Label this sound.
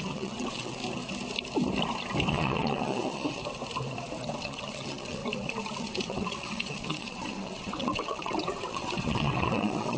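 scuba bubbles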